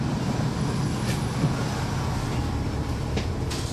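Cummins ISL9 inline-six diesel of a NABI 40-SFW transit bus, heard from inside the bus, running steadily with a low rumble. A few short rattles or clicks come through, about a second in and again near the end.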